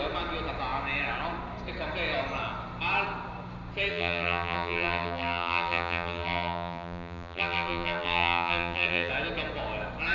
Protest actions are expected to be paralyzed major traffic roads, Opposition to nuclear power, Protest